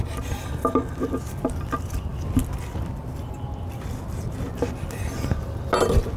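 Knife slicing through the seared crust of a ribeye steak on a wooden cutting board: faint rasping strokes with a few sharp clicks, the loudest near the end.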